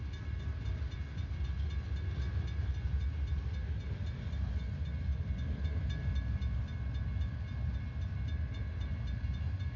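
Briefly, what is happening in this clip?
Freight cars of a passing train rolling over the crossing with a steady, continuous rumble, the loudest sound. Above it a Federal Signal mechanical crossing bell rings steadily without a break, the sign that the crossing warning is active.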